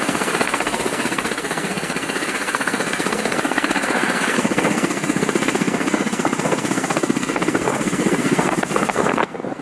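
Kamov Ka-52 attack helicopter in flight, its coaxial rotors making a rapid, even chop. The sound cuts off abruptly near the end, leaving only a much fainter rotor sound.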